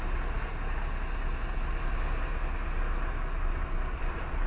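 Lorry's diesel engine idling steadily with a low, even rumble, heard from inside the cab while the truck stands still.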